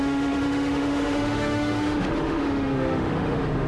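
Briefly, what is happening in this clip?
V8 supercar's V8 engine heard loud from inside the cockpit, driven hard around the track: the pitch rises under acceleration and drops sharply at each gear change, several times over, with downshifts for the corners.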